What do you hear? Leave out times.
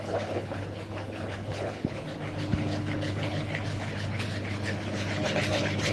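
Spoons stirring and scraping melted white chocolate in plastic mixing bowls, a scatter of light clicks and scrapes over a steady low hum.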